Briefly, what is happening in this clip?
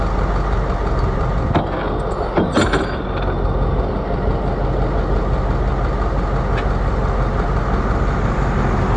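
Flatbed tow truck's engine idling steadily.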